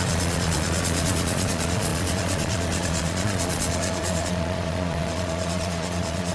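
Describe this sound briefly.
Frozen, skin-seared bottarga (karasumi) being grated on a fine metal rasp grater: a rapid dry scraping in strokes.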